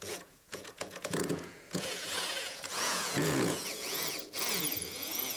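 Electric drill driving wood screws through the hive's base legs into the box, in several short runs with brief stops, its motor pitch rising and falling as the trigger is squeezed and eased. It is an old drill that the owner calls not the healthiest sounding, burnt out once before.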